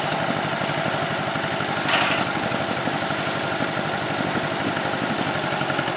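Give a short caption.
1951 John Deere MT tractor's two-cylinder engine running steadily as the tractor drives across the field.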